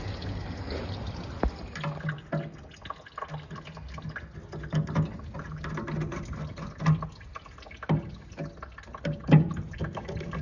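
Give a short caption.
Coolant trickling and dripping as it drains out of a Ford GPW jeep's engine block.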